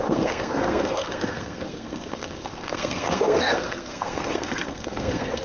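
Sloshing and splashing of shallow river water as a person wades and drags a mesh keepnet through it, loudest about three seconds in.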